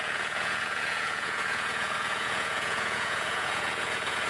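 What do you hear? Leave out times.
Ace 6565 tractor engine running steadily as it pulls a disc harrow through tilled soil.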